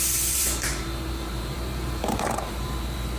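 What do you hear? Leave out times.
A short hiss.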